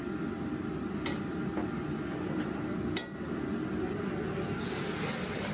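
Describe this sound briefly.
Wok stir-frying over a high-flame gas wok burner.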